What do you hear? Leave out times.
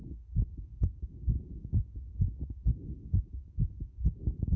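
Human heartbeat recorded close to the chest, beating rapidly as a dense run of low-pitched beats.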